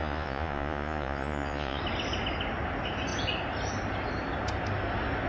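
Steady outdoor background noise with a low hum, with a few faint, short, high chirps of small birds scattered through it.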